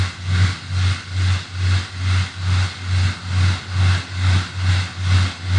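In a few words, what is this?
hum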